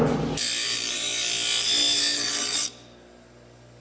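A ringing clank of steel barrels meeting at the start, then about two seconds of steady, hissing grinding of metal on a bench grinder that stops abruptly, leaving a faint low motor hum.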